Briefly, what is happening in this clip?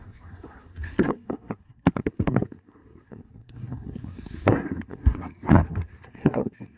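Handling noise from a phone whose camera is covered by a hand: irregular rubbing, knocks and bumps.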